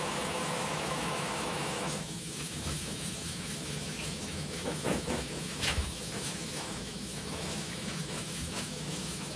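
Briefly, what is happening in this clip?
Handheld shower sprayer running steadily, water spraying onto a wet dog in a bathtub.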